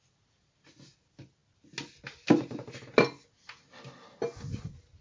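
Clatter of small hard objects being handled, a run of clicks, knocks and clinks with two sharp knocks about two and a half and three seconds in.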